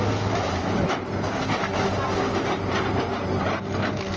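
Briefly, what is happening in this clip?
A Komatsu PC200 hydraulic excavator demolishing a wood-frame house: timber cracking, splintering and crashing as the arm and bucket crush the frame, over the steady drone of the excavator's diesel engine.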